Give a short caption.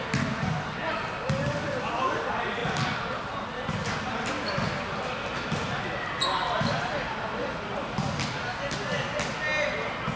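Volleyball being played on an indoor gym court: several players' voices calling and chattering over one another, with repeated sharp thuds of the ball being hit and landing, echoing in the large hall.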